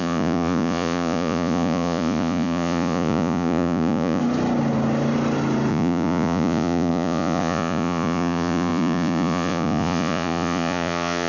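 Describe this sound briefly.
Pickup truck engine running under load as it wades through deep floodwater, its pitch rising and falling.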